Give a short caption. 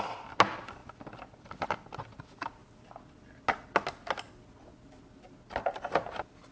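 Plastic yogurt cups and small yogurt-drink bottles being set and slid into a clear plastic fridge bin with a removable divider: light plastic knocks and clicks, coming irregularly, singly and in short clusters.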